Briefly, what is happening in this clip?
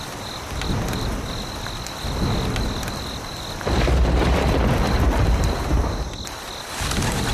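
Rain with rumbles of thunder.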